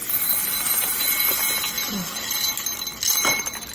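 Tiny hard candy pieces sliding off a plate and pattering into a plastic bowl, a steady rattle with a few sharper clicks about three and a half seconds in.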